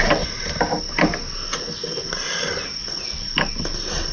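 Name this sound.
hand tools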